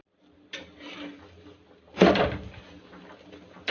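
Kitchen clatter of cookware and utensils: three knocks, about a second in, at two seconds (the loudest) and near the end, each ringing briefly, while a paratha is being cooked.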